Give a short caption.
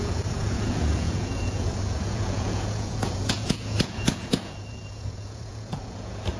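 Steady low machine hum and rushing noise in a bakery kitchen while a large mass of dough is kneaded by hand on a stainless steel worktable.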